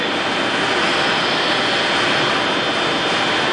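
Audience applauding at an even level.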